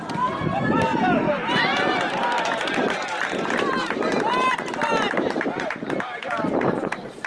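Children's voices calling out and shouting across a football pitch during play, with scattered short clicks and thuds of running feet.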